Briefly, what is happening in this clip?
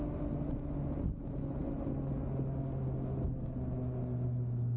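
Delfast Top 3.0 electric motorbike's motor whining under heavy wind rumble on the microphone.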